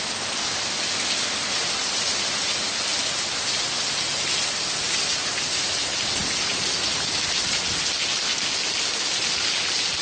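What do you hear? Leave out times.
Heavy rain pouring steadily onto a street.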